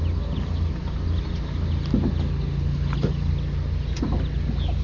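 Boat motor humming steadily at a low, even pitch, with a few soft knocks about a second apart and faint short high chirps over it.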